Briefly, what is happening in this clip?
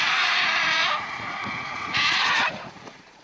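A flock of vultures squabbling over a carcass: a dense din of overlapping harsh cries.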